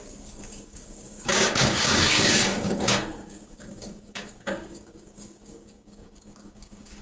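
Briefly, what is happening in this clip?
Metal clatter of an oven rack and muffin tins: a few sharp clicks.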